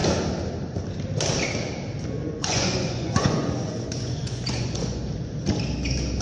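Badminton rackets striking a shuttlecock in a rally, sharp hits about once a second, each ringing briefly in a large hall.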